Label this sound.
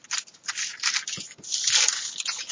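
sticker sheet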